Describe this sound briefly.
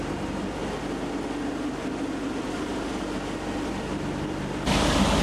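Catamaran motoring on a calm sea: a steady low engine hum under the rush of water along the hull.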